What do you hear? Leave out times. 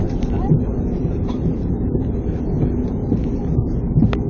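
Cabin noise of an Airbus A330-300 taxiing: a steady low rumble from the idling engines and the landing gear rolling on the taxiway, with a few light thumps.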